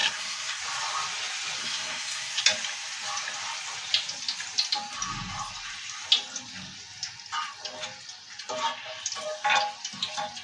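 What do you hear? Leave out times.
Oil sizzling in a frying pan of chips (French fries), with a utensil clicking and tapping against the pan and plate as the chips are lifted out.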